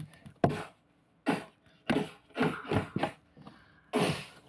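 A child's voice making short vocal fight sounds: about seven quick grunts and cries, one after another, without words.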